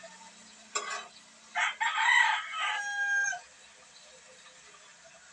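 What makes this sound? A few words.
rooster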